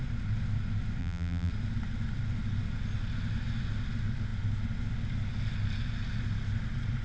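Vehicle engine idling while stopped, a steady low hum.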